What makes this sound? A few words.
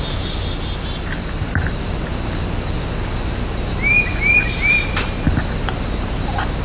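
ambience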